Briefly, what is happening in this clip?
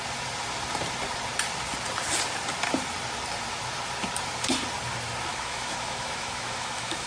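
Scattered clicks and knocks of plastic interior trim panels being pulled loose from under a Lexus IS300's dashboard.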